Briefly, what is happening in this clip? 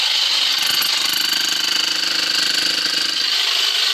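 A few light knocks.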